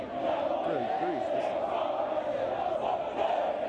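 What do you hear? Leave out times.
Many voices shouting and chanting together in a steady, loud din with no pauses: a formation of Marine recruits calling running cadence.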